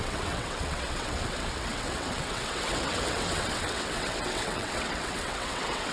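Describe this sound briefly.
Sea surf washing and churning over shore rocks: a steady rush of breaking water.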